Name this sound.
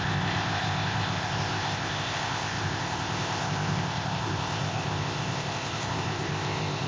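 combine harvester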